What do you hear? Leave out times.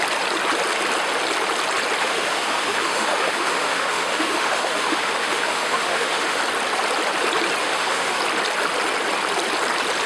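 River water running steadily, an even rushing with no break or change in level.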